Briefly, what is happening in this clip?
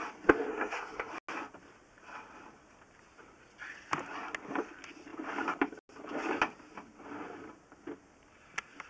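Sewer inspection camera's push cable being fed off its reel and down the pipe.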